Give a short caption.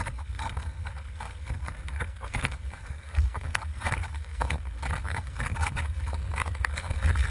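Wind buffeting a camera microphone on a sailing windsurf rig, a steady low rumble, with the board knocking and slapping through choppy water over and over and a rushing water hiss.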